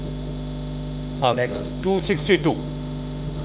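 Steady electrical mains hum on the audio feed, a low buzz with its overtones. A brief stretch of indistinct, untranscribed speech comes about a second and a half to two and a half seconds in.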